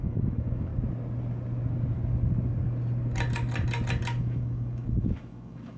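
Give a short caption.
Regency ceiling fan motor running with a steady low hum.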